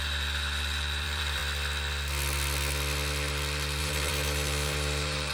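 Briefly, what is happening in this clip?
Pen-style tattoo machine with a single-needle cartridge running with a steady electric buzz as it draws lines into practice skin.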